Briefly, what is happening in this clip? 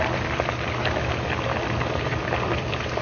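Chicken pieces deep-frying in a pot of hot oil: a steady sizzle with dense, fine crackling.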